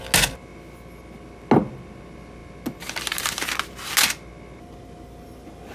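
A cardboard box of instant oatmeal and its paper packet being handled on a countertop: several sharp knocks and taps, with a stretch of paper rustling about three seconds in.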